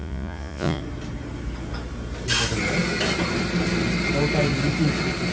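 Café room sound: a low steady hum and faint murmured conversation. A sudden hiss starts about two seconds in and carries on steadily with a thin high tone.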